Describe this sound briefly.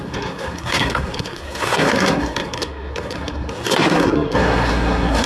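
Rope being hauled in by hand on a metal footbridge, with a few separate knocks and scrapes.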